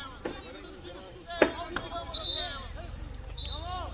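Players' voices calling across a football pitch, with one sharp thud of a ball being kicked about one and a half seconds in and a lighter knock just after, over a steady low rumble.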